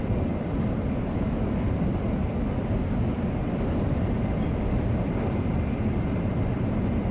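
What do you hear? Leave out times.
Tokaido Shinkansen running at high speed, heard from inside the passenger car: a steady, dense low rumble and rush with a few brief swells.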